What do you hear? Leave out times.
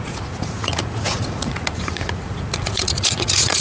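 Small survival-kit items being handled: scattered light clicks.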